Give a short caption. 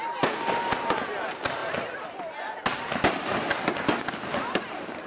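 Aerial fireworks going off in a rapid, near-continuous string of sharp bangs and crackles, with a couple of brief lulls late on.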